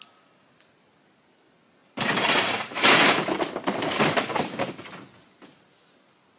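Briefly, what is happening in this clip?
Shovel working a load of crushed white rock off a pickup bed.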